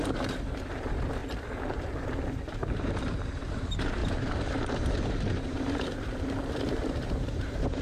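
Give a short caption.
Mountain bike descending a rooty, rocky, dusty downhill trail at speed: knobby tyres on dirt and gravel, the bike rattling over bumps, and steady wind noise on the microphone.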